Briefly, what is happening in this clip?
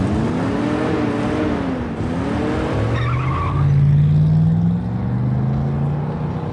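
A car engine revving as the car pulls away hard, with tyre noise.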